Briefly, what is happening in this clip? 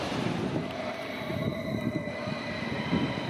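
Rhaetian Railway Gm 3/3 diesel shunting locomotive running along the yard tracks.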